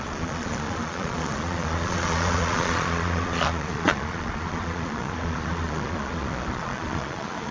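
City street traffic: a steady hum of cars, with one vehicle's engine and tyres swelling as it passes about two to four seconds in. Two sharp clicks come close together near the middle.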